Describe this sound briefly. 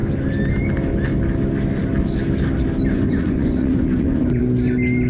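Steady low motor hum.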